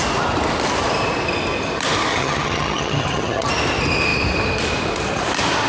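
Badminton rally: several sharp cracks of rackets striking the shuttlecock, about two seconds in and again near the end. Brief high squeaks of players' shoes on the wooden court floor come in between.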